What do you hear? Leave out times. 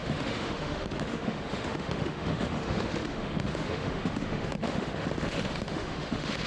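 Many fireworks going off at once: a dense, continuous barrage of bangs and crackling.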